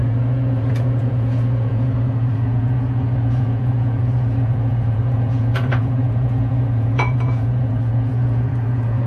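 Steady low hum of a running kitchen appliance, with a few light clinks of a cooking utensil against a metal pan about five and a half and seven seconds in.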